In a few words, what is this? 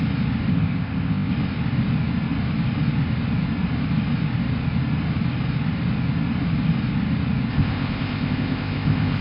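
rumble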